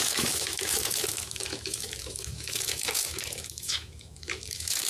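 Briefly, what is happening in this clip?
Close-miked eating sounds: chewing McDonald's fries.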